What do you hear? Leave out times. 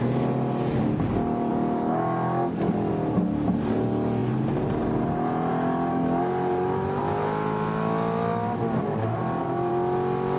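Corvette V8 race engine heard from inside the cockpit under hard acceleration.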